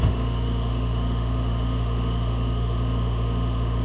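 Oxy-propane torch flame burning steadily with a constant low hum. A single short click comes about a quarter of a second in.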